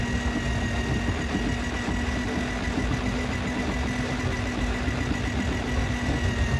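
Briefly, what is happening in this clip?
Electric drum drain auger running steadily, its motor humming as it spins the cable through a grease-clogged kitchen drain line.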